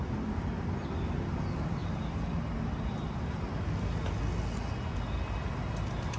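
Steady, rumbling background noise with no distinct events.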